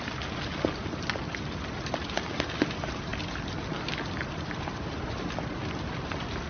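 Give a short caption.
Steady rain, with sharp single drops ticking close by at irregular moments.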